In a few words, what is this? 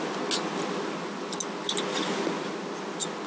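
plastic building blocks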